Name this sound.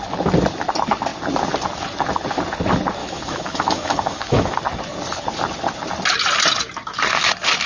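boiling water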